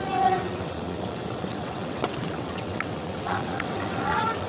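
Whale calls, as heard underwater: wavering cries that rise and fall in pitch, fading and returning as a few shorter calls near the end, with one sharp crack about two seconds in.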